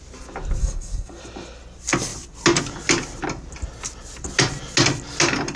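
Irregular sharp metal clicks and knocks, two or three a second from about two seconds in, from a snowblower's friction-drive hex shaft and gear being worked by hand while old grease is wiped off with a rag. A low thump about a second in.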